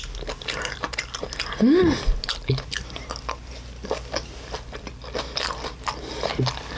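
Close-up chewing and biting: a person eating grilled makchang and cream kimchi fried rice, with many irregular wet clicks and crunches. A brief hum about one and a half seconds in.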